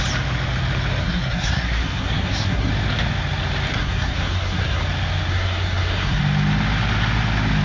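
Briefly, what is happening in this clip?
Diesel engine of a six-wheel dump truck, revving up and down repeatedly as the truck works through loose soil at an excavator.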